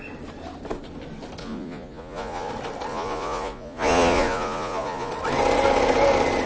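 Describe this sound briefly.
Electric sewing machine stitching: a few slow, faint spells of stitching.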